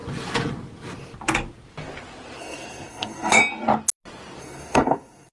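Kitchenware being handled: a handful of separate knocks and clinks from a saucepan with a glass lid and ceramic mugs. The loudest is a ringing clink about three and a half seconds in.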